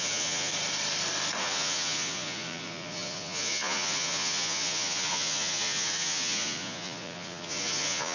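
Steady hiss that swells and fades slowly, with three sharp clicks a few seconds apart.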